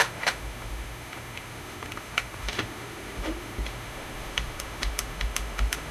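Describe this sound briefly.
Scattered small clicks and knocks of a plastic battery adapter housing being handled and set down on a wooden workbench.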